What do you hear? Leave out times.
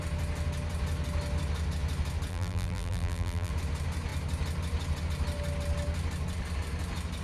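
Boat engine idling steadily, a low even hum.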